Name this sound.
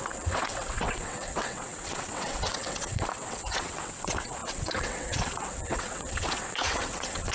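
footsteps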